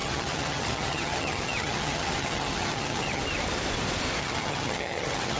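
A bird calling over and over, short sets of about three quick falling chirps every two seconds or so, against faint outdoor background. A single sharp click sounds just after the start.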